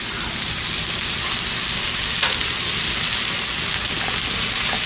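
Redfish fillets frying in bacon grease on a hot Blackstone griddle: a steady sizzling hiss with occasional small pops of spattering fat.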